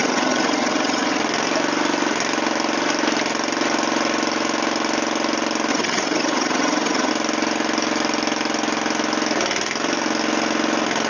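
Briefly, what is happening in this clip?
Small hydraulic digger's engine running steadily while the bucket digs and levels soil.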